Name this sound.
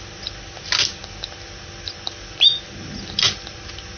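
canary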